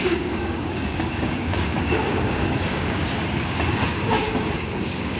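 CSX freight train's tank cars and hopper cars rolling slowly past, a steady low rumble with the wheels clicking over the rail joints.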